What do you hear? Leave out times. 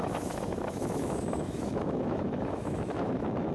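A Sri Lankan Railways Class S8 diesel multiple unit under way, heard from inside a carriage: a dense, steady running rumble of wheels on track and engine.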